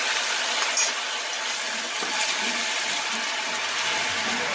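Soy and oyster sauce mixture sizzling in a hot pan of stir-fried ginger, garlic, chili and spring onion: a steady hiss as the liquid hits the hot oil, with one light knock about a second in.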